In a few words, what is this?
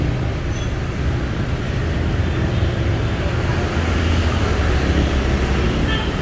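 traffic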